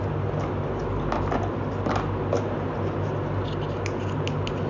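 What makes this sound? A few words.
plastic toys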